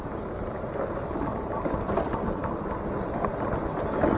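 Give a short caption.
Fat-tyre e-bike riding over a dirt trail: steady tyre and ride noise with frequent sharp knocks and rattles as the bike and its handlebar camera mount jolt over bumps.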